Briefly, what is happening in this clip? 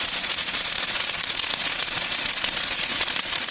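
Old Moog Nico colour sparklers burning with a steady, high hissing crackle, the odd crackling that these old sparklers are known for.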